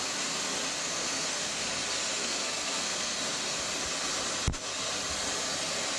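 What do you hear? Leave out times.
Steady test-signal hiss played through a 2-inch Audible Physics full-range driver during a frequency-response measurement, strong in the treble and thin in the bass.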